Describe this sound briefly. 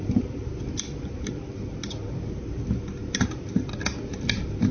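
Irregular small metallic clicks and ticks of a screwdriver working the hinge screw on a security camera's plastic wall bracket, tightening the camera in place. A steady low hum runs underneath.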